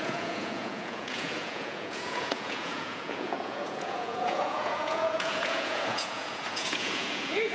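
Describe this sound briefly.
Inline hockey in play on a wooden gym floor: repeated sharp knocks of sticks striking the puck and floor, and thuds against the boards.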